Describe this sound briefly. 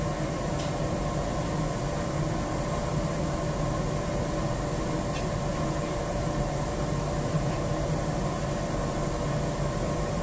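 Boiler-room machinery running with a steady, even drone and a constant hum.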